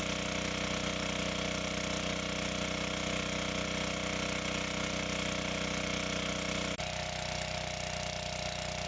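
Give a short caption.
Portable petrol-engine water pump running steadily at full throttle, pumping pond water out through its discharge hose.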